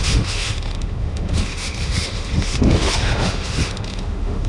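Shimano Ocea Jigger conventional jigging reel cranked to wind in a heavy fish, over a steady low rumble of wind on the microphone and the boat.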